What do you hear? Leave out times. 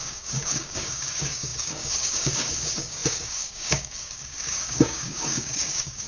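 Cleaver cutting raw pork on a wooden chopping board: irregular knocks and thumps of the blade meeting the board.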